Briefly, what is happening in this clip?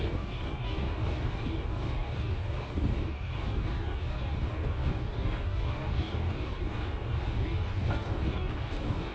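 Wind buffeting the microphone of a bicycle rider's camera while riding at speed, a steady rushing noise.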